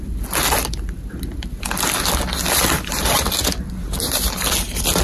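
Plastic wrapping crinkling and rustling in irregular bursts, with a few sharp clicks, as someone rummages for a plastic-wrapped phone case.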